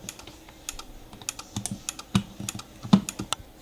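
Rapid, uneven clicking of an electromechanical relay switching a motor-generator test rig in short pulses, about five or six sharp clicks a second, the loudest about three seconds in.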